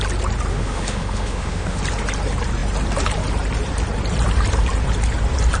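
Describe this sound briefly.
Open-sided safari vehicle on the move.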